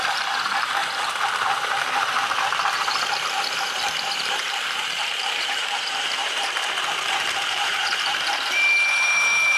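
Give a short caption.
Trackmaster Percy toy engine's battery motor and gearbox running as it travels along plastic track: a steady mechanical whirring rattle.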